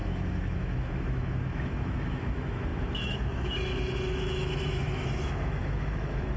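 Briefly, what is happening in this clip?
Steady city road traffic: engines and tyres of many passing cars.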